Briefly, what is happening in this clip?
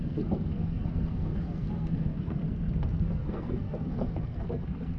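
Small fishing boat underway at low speed: its motor runs with a steady low hum while small waves slap against the hull.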